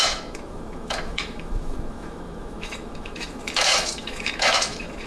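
Cashews and peanuts scraped off a ceramic plate with a spatula, clattering into a non-stick pan in several short bursts.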